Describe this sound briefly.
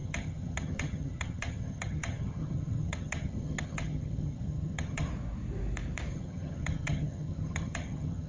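Short, sharp clicks at an uneven pace, often in quick pairs, from the push buttons of an S830 e-bike display's control pad being pressed to step through its setup parameters. A low, steady hum lies underneath.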